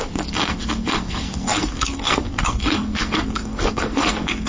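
Close-up crunching and chewing of a cube of pickled radish, with many irregular crisp crunches several times a second.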